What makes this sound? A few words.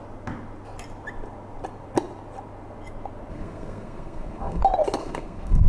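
clicks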